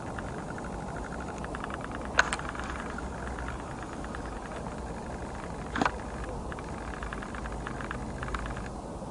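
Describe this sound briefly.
Steady low outdoor rumble and hiss.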